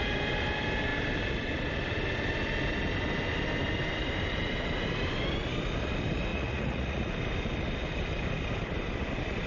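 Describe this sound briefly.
Arrma Kraton RC car's brushless electric motor whining at speed, its pitch climbing as the car accelerates.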